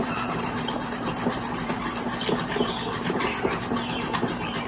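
Utensil stirring egg into cake batter in an enamel bowl: faint, irregular scraping and light taps against the bowl.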